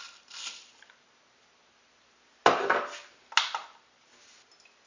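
Ground coffee poured from a cup into a paper filter in a pour-over dripper, two short rustling pours at the start. Then hard knocks and clatter of kitchenware on the counter, the loudest about two and a half seconds in and a second one a moment later.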